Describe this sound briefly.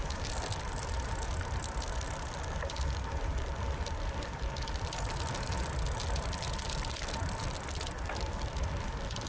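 Bicycle riding along a concrete path: steady low wind rumble on the microphone and tyre noise, with scattered clicks and rattles from the bike.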